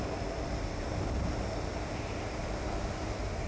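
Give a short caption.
Motorcycle cruising steadily, heard from the rider's helmet camera: wind rush over the microphone with a steady engine note underneath.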